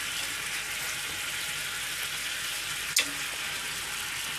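Garlic cloves sizzling steadily in hot oil in a sukiyaki pan. There is a single sharp click about three seconds in.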